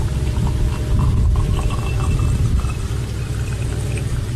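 Tea pouring from a teapot into a glass tea glass: a thin stream trickling into the glass. A low rumble runs underneath.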